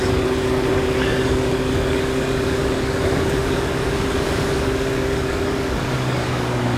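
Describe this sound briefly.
Honda CB600F Hornet's inline-four engine, fitted with an SC-Project exhaust, running at a steady cruising speed.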